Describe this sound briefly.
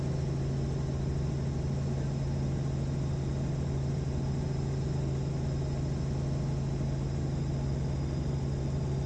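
Helicopter in flight: a loud, steady drone of rotor and engine, with a thin high whine on top.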